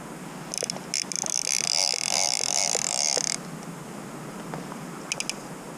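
Fly reel's click-and-pawl drag buzzing as line is pulled off the spool: a few short pulls about half a second in, then a steady run of nearly three seconds, and three quick short clicks of line near the end.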